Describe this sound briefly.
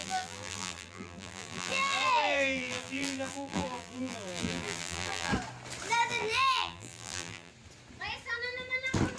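Young children's high-pitched voices calling out and chattering in a room, with a few short knocks and clicks between the calls.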